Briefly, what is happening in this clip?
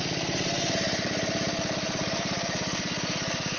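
Homemade mini motorcycle's Predator four-stroke small engine running under way, its speed rising and falling a few times, with the open drive chain between the engine and the dirt bike gearbox clattering very loudly over the engine note.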